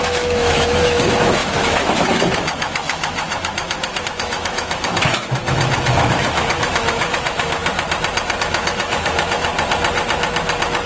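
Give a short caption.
Komatsu PC200-8 Hybrid excavator's diesel engine running under working load while it digs and loads a dump truck, with a steady whine that comes and goes on top of the engine.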